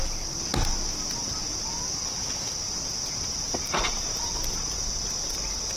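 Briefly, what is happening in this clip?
Wood being chopped: a few scattered blows.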